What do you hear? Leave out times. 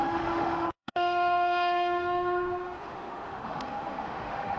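A Garib Rath Express running through a station at speed.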